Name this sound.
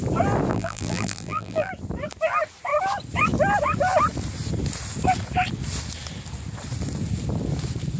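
beagle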